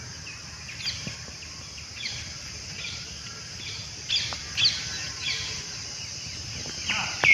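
Scattered short bird chirps, roughly one a second, over a steady high hiss of rural outdoor ambience. The calls grow louder near the end.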